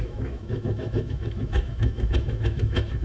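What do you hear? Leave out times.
A steady low hum with scattered light clicks and knocks.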